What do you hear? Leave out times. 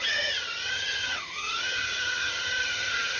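A short click.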